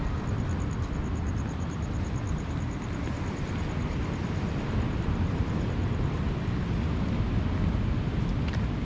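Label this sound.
wind noise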